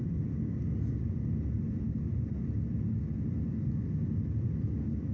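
Cabin noise inside a Boeing 737-900 climbing out after takeoff: the steady, deep noise of its CFM56-7B jet engines and the airflow, with a faint steady hum tone over it.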